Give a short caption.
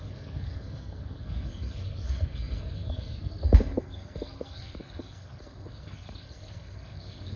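Outdoor ambience: a steady low rumble with faint, scattered bird chirps. A few sharp knocks break through.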